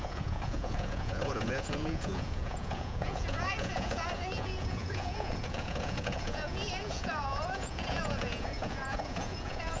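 A horse's hooves clip-clopping as a horse-drawn carriage rolls along, over a steady low rumble, with voices mixed in.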